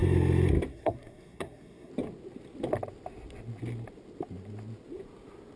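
BMW K1600GT's inline-six engine running steadily, then cutting off abruptly about half a second in as it is switched off. After that come scattered clicks and knocks.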